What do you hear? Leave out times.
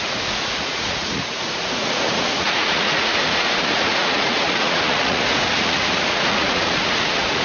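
Rough ocean surf breaking and washing against rocky cliffs, swelling louder several times as waves come in, with wind buffeting the microphone.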